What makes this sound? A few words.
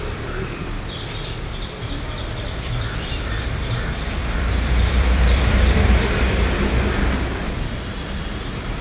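road traffic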